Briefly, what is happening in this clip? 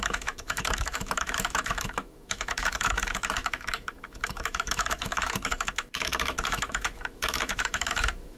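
Fast, continuous typing on a mechanical keyboard fitted with partially lubed Gateron Brown tactile switches.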